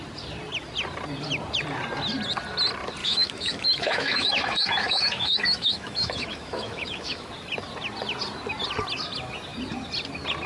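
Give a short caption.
Ducklings peeping: a constant stream of short, high chirps.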